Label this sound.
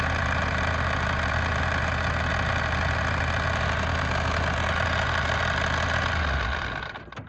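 diesel generator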